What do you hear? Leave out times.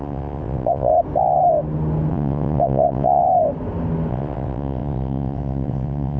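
Spotted dove cooing.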